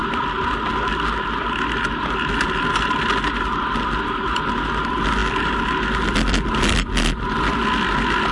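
Wind rushing over the microphone of a camera on a road bike at about 40 km/h, a heavy steady rumble with a steady high whine over it. A short crackle of sharp clicks comes about six and a half seconds in.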